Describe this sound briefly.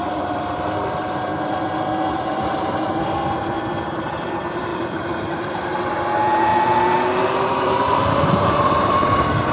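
Sur-Ron X electric dirt bike's motor and drivetrain whining while riding, the pitch sliding up and down with speed over tyre and wind noise.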